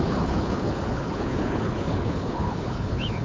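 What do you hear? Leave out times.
Ocean surf washing steadily onto the beach, with wind buffeting the microphone.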